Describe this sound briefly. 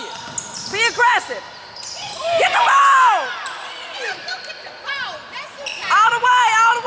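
Basketball game on a hardwood gym floor.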